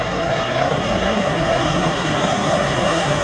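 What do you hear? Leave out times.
Steady outdoor background rumble.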